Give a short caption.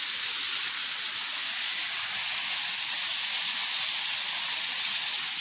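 Waterfall pouring off a rock overhang and spraying down close to the microphone: a loud, steady hiss of falling and splashing water.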